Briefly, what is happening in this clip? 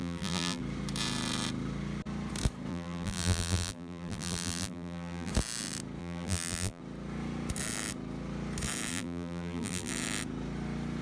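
Stick welding on a steel tube frame.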